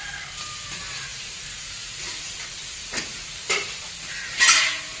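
Steady background sizzle of food frying, with a few sharp knocks near the end as a stainless steel bowl of rice is set down and tapped on a banana leaf. The last and loudest knock has a brief metallic ring.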